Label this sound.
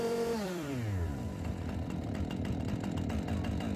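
chainsaw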